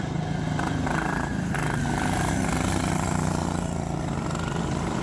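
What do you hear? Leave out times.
Several racing lawn tractors' small engines running hard at once, their pitches rising and falling as they throttle up and back through the laps.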